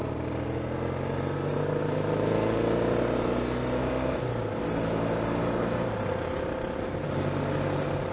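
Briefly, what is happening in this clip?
Classic motorcycle engine heard from the rider's helmet microphone while riding.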